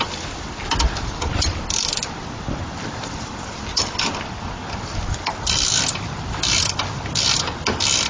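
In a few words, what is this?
ratchet spanner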